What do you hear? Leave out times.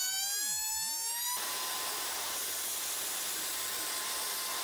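Compact router motor running at full speed with a high, steady whine.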